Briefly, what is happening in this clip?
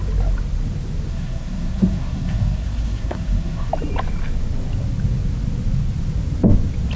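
Kayak paddle dipping into calm river water, with gentle splashes and drips running off the blade over a low rumble.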